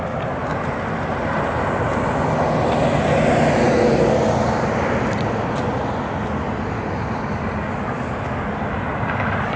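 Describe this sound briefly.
Road traffic passing on a multi-lane road, a steady rumble and tyre hiss that swells and fades as vehicles go by.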